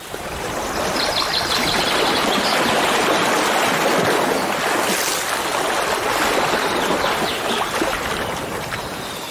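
Steady rush of running water, like a waterfall, with a brief run of faint high chirps about a second in; the rush eases a little near the end.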